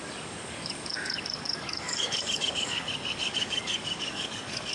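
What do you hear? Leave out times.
Several birds calling over a faint steady hiss.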